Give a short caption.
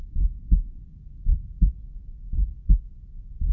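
A human heartbeat heard through a stethoscope chest piece held at Erb's point on the chest: steady, regular lub-dub pairs of low, dull thumps.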